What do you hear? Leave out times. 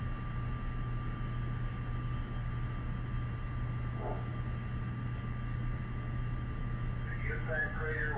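Playback over room speakers of the Apollo 8 onboard tape recording: a steady hum and hiss with a thin high tone, broken by a few brief, faint fragments of astronauts' voices.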